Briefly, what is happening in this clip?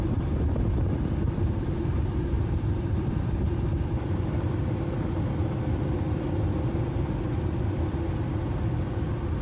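Steady drone of a helicopter's engines and rotor heard from on board, with a steady hum running through it.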